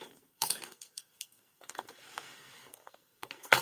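Rustling as a pinned fabric zip panel is handled. Then a white plastic-bodied sewing machine slides across the tabletop for about a second and a half, and a single sharp knock comes near the end.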